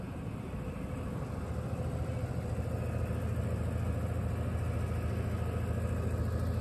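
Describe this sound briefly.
New Holland LS180 skid steer's diesel engine idling steadily.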